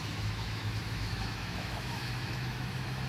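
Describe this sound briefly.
Road traffic on wet tarmac: the hiss of tyres on the wet road.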